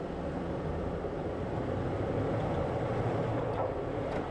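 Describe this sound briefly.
Toyota 4Runner engine running at low speed as the truck crawls over a rocky trail, a steady low rumble with a few sharp clicks.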